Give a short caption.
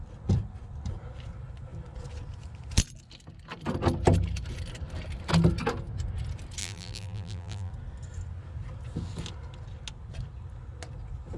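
Scattered metallic clinks, rattles and knocks of hand tools and steering-box parts being handled.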